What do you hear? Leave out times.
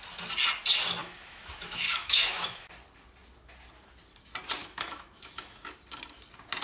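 Hand plane taking shavings off the edge of a thin board clamped in a bench vise.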